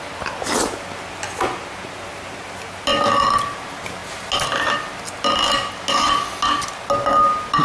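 Wooden spoon scraping sea urchin roe across a dark ceramic plate in a string of repeated strokes starting about three seconds in, the plate ringing faintly with each scrape. Before that, two short eating sounds from a mouthful of roe.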